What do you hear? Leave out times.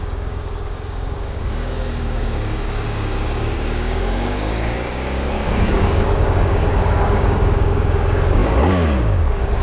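BMW F800 GS Adventure motorcycle's parallel-twin engine running in traffic, its revs rising and falling as it pulls away and slows.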